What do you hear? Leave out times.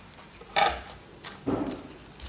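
Stiff paper petals rustling and crinkling as they are handled and pressed together with glue.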